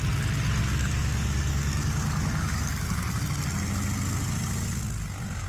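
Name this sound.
aircraft engine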